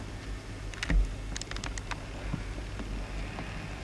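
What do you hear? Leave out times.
Scattered sharp clicks over a steady low hum.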